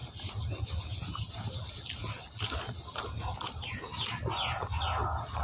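Fingers tearing apart a whole tandoori-style roast chicken: wet, sticky pulling of meat and skin with a few sharp clicks. Birds chirp in the background.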